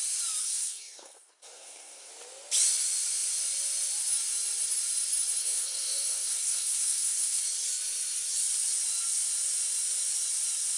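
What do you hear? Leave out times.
Corded angle grinder grinding back fresh welds on a steel car sill in a rust repair: a steady high-pitched grinding whine.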